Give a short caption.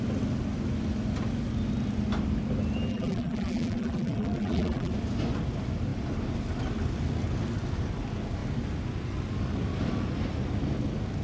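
A steady low engine rumble.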